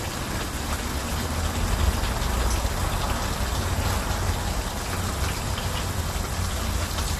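Steady low hiss and rumble of a portable butane stove burning under a pan of pork ribs simmering in broth, with no single loud event.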